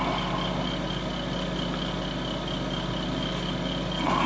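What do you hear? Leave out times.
Steady background hum with fixed tones.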